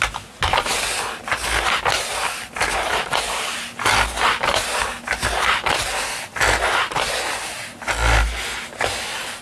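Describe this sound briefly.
Reusable pet hair roller with a red fabric drum rolled in quick strokes over a foam floor mat, giving scraping swishes broken by sharp clicks.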